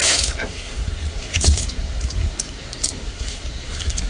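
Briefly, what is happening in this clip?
Aluminium foil lining a baking tray crinkling and rustling as dough rolls are handled and set on it. It comes in several bursts.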